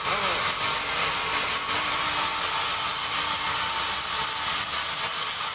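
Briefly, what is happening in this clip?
A large band sawmill running with a steady machine whine while the log carriage feeds a dry teak log toward the blade.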